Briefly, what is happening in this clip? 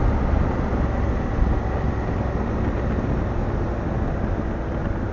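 Motorcycle engine running at road speed with wind and road noise.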